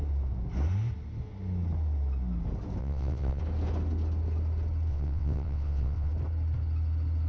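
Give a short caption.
A Cummins 24-valve inline-six turbo diesel, swapped into an old Ford pickup, is running out through twin straight exhaust stacks while the truck drives.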